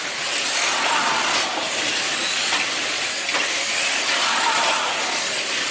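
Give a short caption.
Slot cars racing round a multi-lane track: a steady whirring and hiss of their small electric motors and guide braids on the rails, with a few sharp clicks and faint background chatter.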